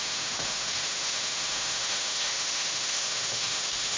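Ground beef sizzling steadily as it browns in a stainless steel skillet. A wooden spoon stirring it gives a few light clicks, the sharpest near the end.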